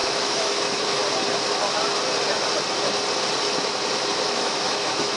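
Passenger ferry's engine running steadily, a constant hum under an even rushing noise of wind and water, with indistinct voices in the background.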